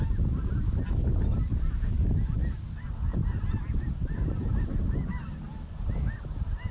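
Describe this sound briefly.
A flock of snow geese calling overhead: many short, high honks repeating and overlapping, over a loud low rumble.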